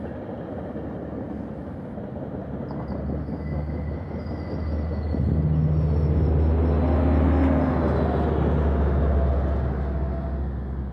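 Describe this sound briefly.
Metrolink commuter train passing at speed: thin steady high tones over a growing rumble as it approaches.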